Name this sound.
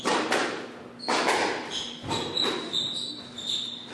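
squash ball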